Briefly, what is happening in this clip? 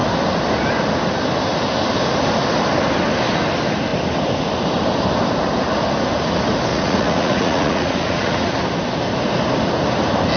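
Lake Michigan waves breaking and washing up a sandy shore, a steady rush of surf.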